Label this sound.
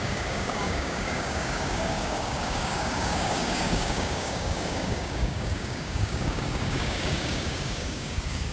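ocean waves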